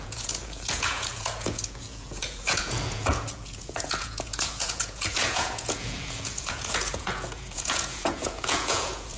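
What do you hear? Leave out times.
Clear plastic takeaway food boxes being handled and opened: irregular clicks, taps and crinkling of the thin plastic lids.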